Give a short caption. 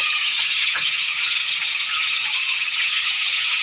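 Sliced onion and ginger sizzling steadily in hot oil in a wok, stirred with a spatula, with scattered light knocks and scrapes of the spatula against the pan.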